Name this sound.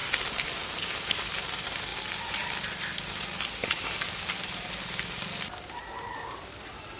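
grilling meat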